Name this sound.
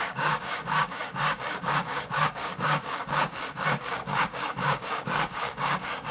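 saw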